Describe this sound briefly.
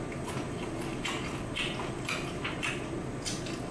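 Close-up eating of crisp fried chicken: a string of short crackles and crunches as the coated pieces are bitten into and pulled apart.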